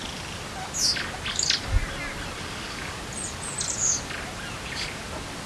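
Birds calling in short, high, falling chirps: a few about a second in and another cluster a little after three and a half seconds, over faint outdoor background noise.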